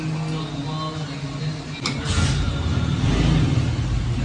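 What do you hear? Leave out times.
Busy street ambience: motor traffic running with people talking in the background, and a few sharp clicks through it.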